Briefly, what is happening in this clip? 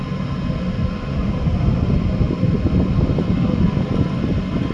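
Delta WASP 3MT delta 3D printer with a pellet extruder running mid-print.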